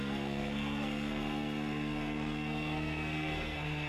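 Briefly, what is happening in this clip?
A 2022 KTM RC 390's single-cylinder four-stroke engine running under a rider at part throttle.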